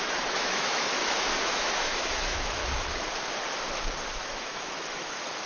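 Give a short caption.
Shallow mountain river rushing and splashing over boulders in small rapids: a steady, even rush of water.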